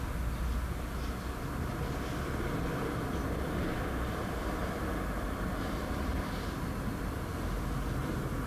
Parking de l'école, Chindrieux, France - Midi en été
Sur le parking de l'école de Chindrieux par une belle journée d'été, sonnerie du clocher, quelques criquets et oiseaux, le bruit de la circulation sur la RD 991 qui traverse le village.
France métropolitaine, France, 1 August 2022, 12:00